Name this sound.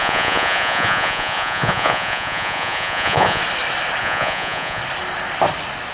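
sizzling pan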